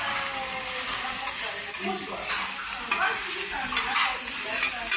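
Batter sizzling on a hot teppan griddle, with the scraping and tapping of metal spatulas stirring and turning it.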